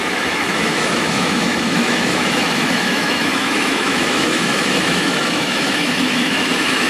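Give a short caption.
Long passenger train of Belgian coaches rolling steadily past: the wheels run loud and continuous on the rails, with steady high-pitched squealing tones from the wheels.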